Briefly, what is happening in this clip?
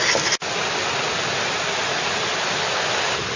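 Bushcraft knife used as a drawknife, scraping shavings off a branch in a few short strokes over the steady rush of a stream.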